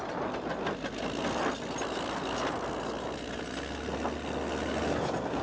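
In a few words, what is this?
bulldozer engine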